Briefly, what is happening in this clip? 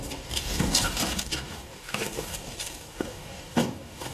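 Light rustling and handling noises.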